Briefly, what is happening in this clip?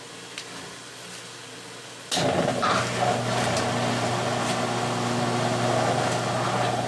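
Brastemp Ative BWL11 top-loading washing machine starting its spin.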